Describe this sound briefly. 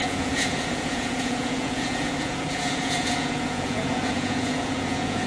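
Plastic pipe extrusion line running.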